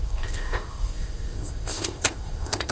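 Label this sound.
control knobs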